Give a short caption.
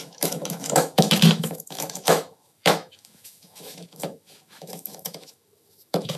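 Irregular clicks, taps and light metal clinks of a rusty gun receiver being taken apart by hand: small steel parts, pins, pliers and a hammer knocked and set down on a padded workbench. They come in short clusters with brief pauses.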